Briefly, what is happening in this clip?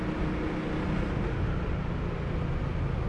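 Riding noise from a Honda Winner 150 motorcycle under way: its single-cylinder engine running, mixed with steady wind and road rumble.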